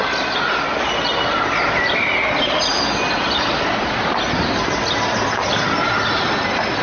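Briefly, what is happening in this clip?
Outdoor ambience: a steady background hum with many short bird chirps scattered through it.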